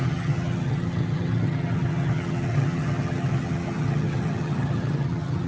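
Steady low mechanical hum that holds one pitch and level, with no other events.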